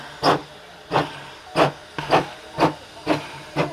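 Exhaust beats of a Baldwin-built narrow-gauge steam locomotive working slowly along the line: sharp, hissing chuffs about two a second, gradually quickening as it gathers speed.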